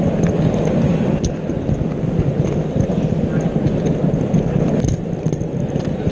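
O gauge model locomotive running along its track, heard through a camera mounted on its bufferbeam: a steady low rumble of motor and wheels with a few sharp clicks.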